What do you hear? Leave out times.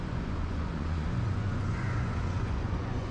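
Urban street traffic noise.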